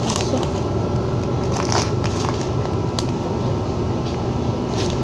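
Steady low hum of a shop interior with scattered light crinkling rustles and clicks, a little busier near the end.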